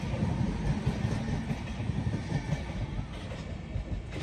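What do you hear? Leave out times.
Indian Railways express train coaches rolling past a platform as the train departs: steady wheel-on-rail noise with a deep rumble.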